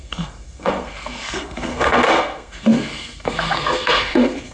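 Close-up handling noise: a dry bone being turned and moved in the hands against the microphone, with irregular rubbing and scraping and a few sharp knocks.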